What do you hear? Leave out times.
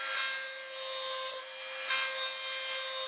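Small rotary tool with a ball burr grinding at the pivot pin of an old straight razor's scales: the motor spins up with a rising whine.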